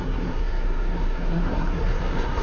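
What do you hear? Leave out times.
Skid-steer loader engine running steadily under load while pushing snow with a snow-pusher box. Its pitch steps up and down a few times as the machine works.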